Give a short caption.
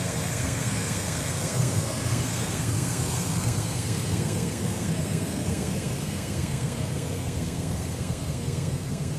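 Industrial microwave tunnel dryer running: a steady low mechanical hum with a hiss of air from its fans.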